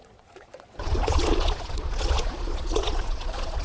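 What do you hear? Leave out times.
Outdoor noise by open water.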